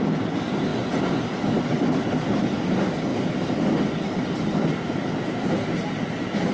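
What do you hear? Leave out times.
Utsunomiya Line train running along the track: a steady rumble with wheels clattering over the rail joints, and a few faint steady tones above it.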